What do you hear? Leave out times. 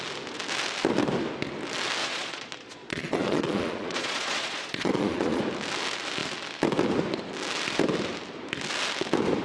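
Aerial fireworks display: comets and shells launching and bursting in quick succession, many sharp bangs over a continuous hissing rush.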